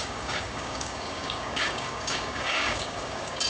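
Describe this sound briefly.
Scattered metal clinks and knocks of steel blacksmith's tongs and a railroad spike being pushed into the coals of a forge fire.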